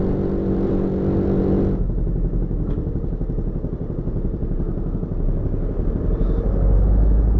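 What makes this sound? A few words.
moped engine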